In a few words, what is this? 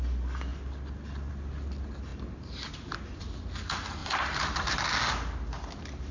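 masking tape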